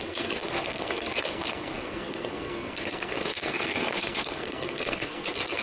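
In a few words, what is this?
plastic packet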